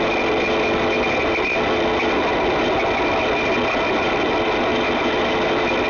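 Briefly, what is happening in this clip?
Harsh noise: a loud, unbroken wall of distorted, churning noise at constant loudness, with a steady high whine running through it.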